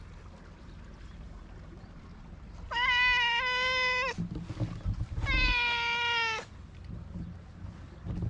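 Cat meowing twice: two long meows about a second apart, the first held at a steady pitch, the second starting higher and falling slightly.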